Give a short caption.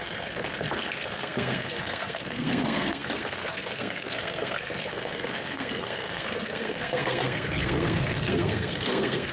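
Water gushing steadily into a large aluminium pot full of raw chicken drumsticks, with splashing and sloshing as chicken is washed by hand in water.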